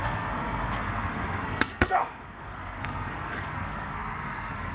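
Fist striking a hanging speed ball: a quick pair of sharp smacks about one and a half seconds in, followed by a short falling squeak-like tone. A steady hiss lies underneath.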